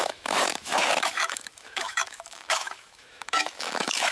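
Footsteps crunching in uneven bursts on cold, dry snow, and a hand scraping through the snow near the end.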